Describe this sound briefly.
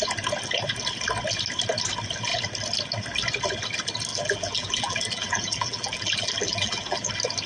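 Water trickling and bubbling steadily in a running freshwater aquarium, with many tiny splashes and ticks.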